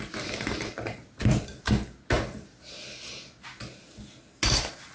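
Wire balloon whisk beating thick, stiff pancake batter in a glass bowl: soft wet squelching with a few sharp clinks of the wires against the glass, and a louder clatter near the end.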